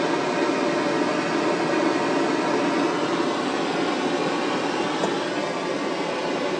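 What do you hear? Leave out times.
Handheld gas blowtorch burning with a steady rushing hiss as it heats a steel part for soft soldering.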